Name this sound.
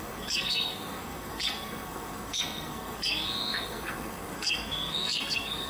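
songbird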